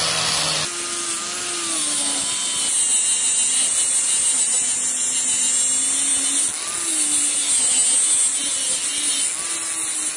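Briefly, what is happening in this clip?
Angle grinder with a sanding disc running against a rusted steel sword blade, sanding off the rust, its motor pitch wavering as the disc is pressed and eased.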